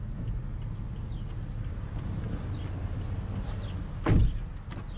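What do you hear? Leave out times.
A Lexus RX350's 3.5-litre V6 idles steadily.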